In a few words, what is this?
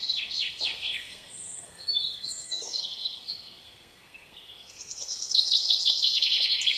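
bird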